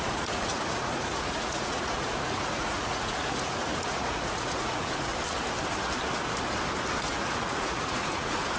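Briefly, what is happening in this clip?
Steady rain falling on leaves.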